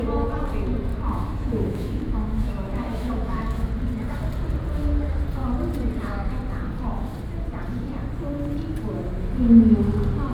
Tongxiao Station, Tongxiao Township - In the station hall
In the station hall
Miaoli County, Taiwan, January 2017